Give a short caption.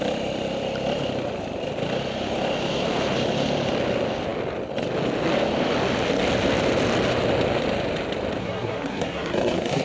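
KTM 450 XC-W single-cylinder four-stroke dirt bike engine running while riding a rough dirt trail, with rattling from the bike over the bumps.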